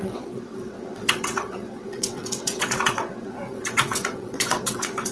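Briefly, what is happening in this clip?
Typing on a computer keyboard.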